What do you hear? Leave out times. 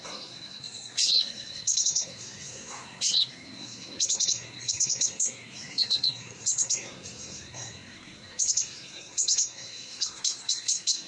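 Sunbird ('kolibri ninja') singing a chatty run of very short, sharp, high chirps and trills in quick clusters, with short pauses between. A faint steady high whine runs underneath.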